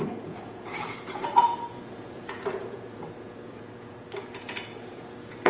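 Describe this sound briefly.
Scattered clinks and knocks of a glass mason jar and its metal screw lid being handled on a wooden table, with metal pliers knocking in and against the jar.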